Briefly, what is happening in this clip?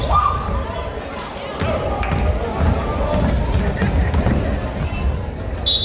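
Basketball dribbling with repeated thumps on a hardwood gym floor, sneakers squeaking, and spectators chattering in the echoing gymnasium.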